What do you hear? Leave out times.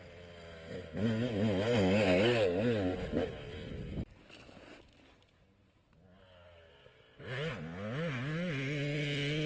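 Dirt bike engines revving on a steep hill climb, the pitch wavering up and down.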